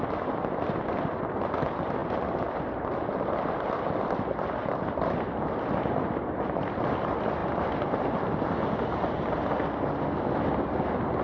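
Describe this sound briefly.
Fireworks and firecrackers going off in a dense, unbroken crackle of countless small bangs, steady and loud throughout.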